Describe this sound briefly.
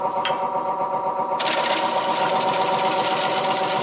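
Wood lathe running with a steady motor whine as a gouge cuts the face of a spinning basswood platter.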